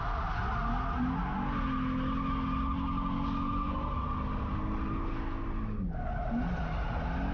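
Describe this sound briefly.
Nissan 350Z's V6 engine revving hard from inside the cabin, its pitch rising and falling and cutting back briefly several times as the throttle lifts, while the tyres squeal through a drift.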